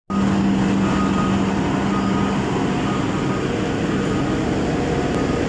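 A steady low hum over an even background noise, starting abruptly a moment in; a running machine of some kind.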